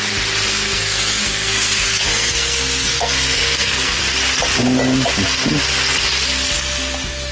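Chicken thighs sizzling in a hot frying pan, a steady hiss, with a few knocks of metal tongs against the pan about five seconds in as the pieces are turned.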